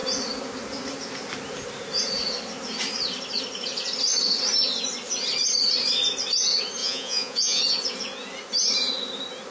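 A large swarm of honey bees buzzing steadily in flight as it moves into a bait box. High, short bird chirps come repeatedly over the buzz, more often from about halfway.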